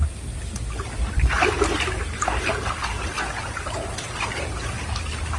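Water sloshing and splashing in a galvanized stock tank as a jaguar wades through it and a person's hands move in the water, with irregular small splashes that get busier about a second in.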